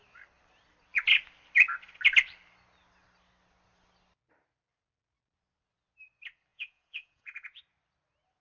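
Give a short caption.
Common myna calling.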